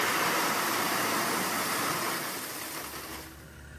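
Gravel pouring from an excavator bucket into a small pickup's bed, a loud rushing rattle that tapers off about three and a half seconds in. A low engine hum is left underneath.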